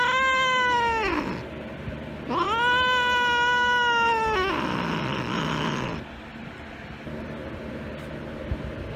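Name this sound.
cat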